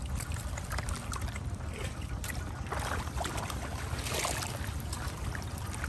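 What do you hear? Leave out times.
Shallow muddy water splashing and trickling as a plastic basket is dragged through it and lifted to drain, with several sharper splashes.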